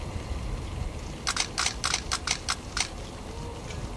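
A quick burst of camera shutter clicks, about eight in a second and a half, starting about one and a half seconds in, over low steady background noise.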